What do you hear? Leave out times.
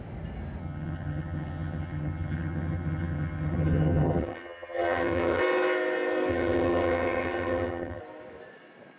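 BNSF freight locomotive's air horn sounding a chord in four blasts.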